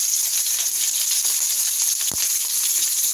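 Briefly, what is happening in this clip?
Sliced onions and peppers frying in oil in a nonstick pan: a steady sizzling hiss.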